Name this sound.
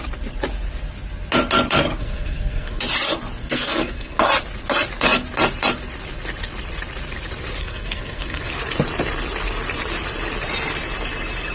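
frying pan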